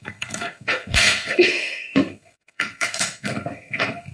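K'nex plastic rods and connectors being fitted and pressed together: a run of irregular sharp clicks and knocks, with one loud snap about a second in.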